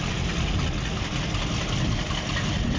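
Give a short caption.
1962 Chevrolet Bel Air's 409 V8 idling steadily shortly after a cold start.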